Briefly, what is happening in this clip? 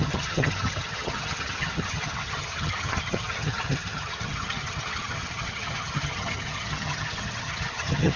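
Steady trickling of pond water, with koi slurping and splashing at the surface as they take food from a hand.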